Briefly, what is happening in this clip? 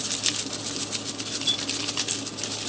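Seasoning being shaken from a spice shaker onto diced potatoes on parchment paper.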